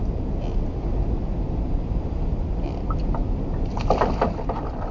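Steady low wind rumble on the microphone over an open fishing boat, with a few brief knocks and a splash about three and a half seconds in as a blue catfish is dropped back over the side into the river.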